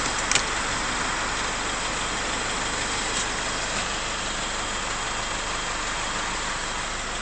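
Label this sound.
pickup engine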